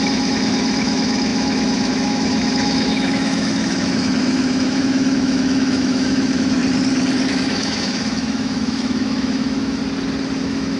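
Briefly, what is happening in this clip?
Steady hum of a Moscow suburban electric train, one even low tone with a faint hiss above it.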